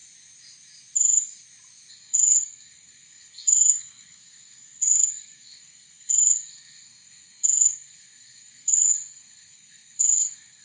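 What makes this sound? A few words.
night animal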